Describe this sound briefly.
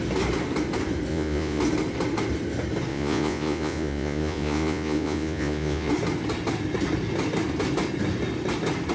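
Long freight train of covered hopper wagons rolling past close by, wheels clacking over rail joints with a steady rumble.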